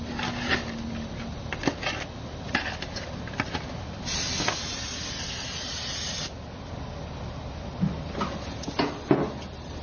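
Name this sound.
spray can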